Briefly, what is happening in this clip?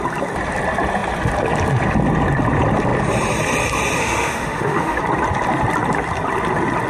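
Underwater sound of scuba diving, heard through a camera housing: a steady gurgling rumble of regulator exhaust bubbles and water noise.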